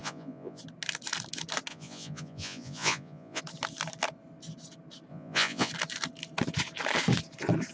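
Foil trading-card packs crinkling and clicking as they are handled and shuffled on a table, with a few louder knocks near the end as packs are set down on the stack.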